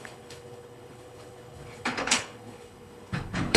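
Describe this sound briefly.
Wooden interior door being handled: a light click.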